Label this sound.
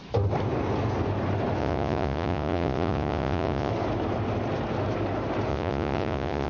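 fish washing machine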